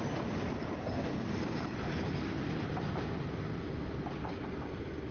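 Empty flatbed freight wagons rolling past on steel rails, their wheels clattering over the rail joints. The sound slowly fades from about halfway through as the tail of the train draws away.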